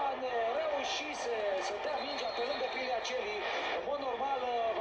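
A man's voice giving football match commentary, speaking without a break, played through a television speaker.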